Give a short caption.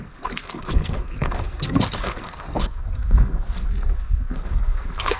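Water splashing and sloshing beside a kayak as a big hooked northern pike thrashes and swirls at the surface.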